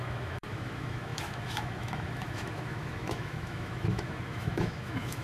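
Light clicks and knocks of plastic kitchenware, ending in a sharp snap about four and a half seconds in as a blue plastic lid is pressed down onto a plastic bowl of sauce-covered ribs. A low steady hum runs underneath.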